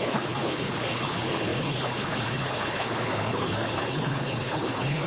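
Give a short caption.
Jet airliner engines running: a steady, even rush of noise with a thin high whine held over it.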